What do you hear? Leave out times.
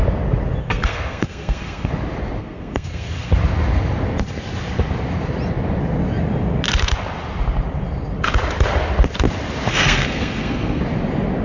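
Aerial fireworks display: shells bursting in a steady run of sharp bangs at irregular intervals, some in quick clusters, over a continuous low rumble.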